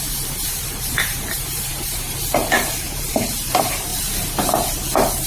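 Wooden spatula stirring paneer bhurji in a steel kadai, with sharp scrapes and knocks against the pan, most of them in the second half. Beneath it run a faint sizzle of the frying mix and a steady low hum.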